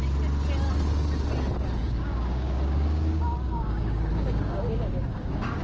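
Engine of an open-sided shuttle vehicle running at low speed, heard from inside the vehicle, with people talking faintly in the background. The engine's low hum weakens about three seconds in.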